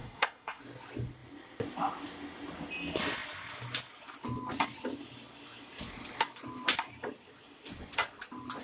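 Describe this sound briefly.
Toroidal common mode choke winding machine at work, winding copper wire onto a ring core: a busy run of sharp irregular clicks and mechanical clatter over a low running hum.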